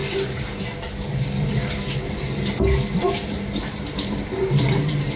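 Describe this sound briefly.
Water running from a tap into a kitchen sink, with scattered knocks and clatter of kitchenware.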